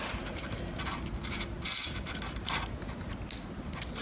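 Lew's Mach 2 baitcasting reel being put back together by hand: faint rubbing and fiddling as the side plate is fitted back on, with a few small clicks, the sharpest near the end.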